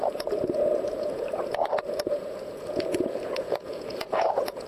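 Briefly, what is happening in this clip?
Muffled water noise heard with the camera underwater.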